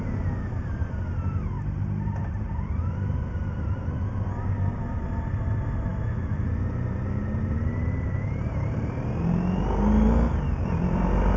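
Motorcycle engine heard from a camera on the moving bike, over a steady low wind rumble, its pitch rising and falling with the throttle and gear changes. About nine and a half seconds in it gets louder and revs up sharply twice, then drops back.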